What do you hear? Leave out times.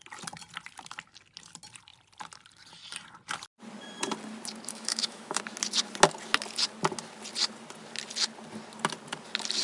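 Hands squishing and poking glossy slime, making sticky wet clicks and pops.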